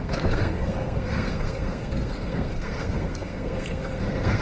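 Wind buffeting the microphone of a camera riding along on a moving fixed-gear bicycle, over a steady road rumble, with a few sharp rattling clicks, the loudest near the start.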